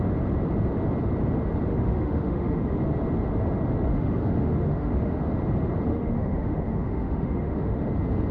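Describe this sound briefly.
Eachine Airloader RC plane in cruise flight, with a steady rush of wind over its onboard camera. Under it runs the steady whine of its twin electric motors and propellers at cruise throttle, holding a near-constant pitch.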